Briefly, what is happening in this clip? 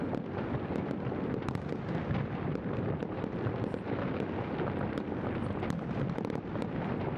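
Aerial fireworks bursting in a dense run: a continuous rumble of shell bursts with many sharp cracks throughout.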